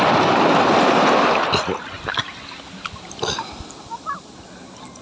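Seawater splashing and sloshing close to the phone's microphone for about two seconds, then several short knocks and clicks as the phone is handled.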